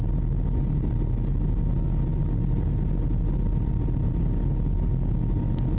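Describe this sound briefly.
Steady engine and airflow noise heard inside an airliner cabin in flight, loud and heavy in the low end, with a faint steady whine over it.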